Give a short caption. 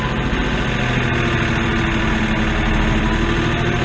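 New Holland tractor's diesel engine running, heard from inside the cab, with a whine over it that rises and falls in pitch.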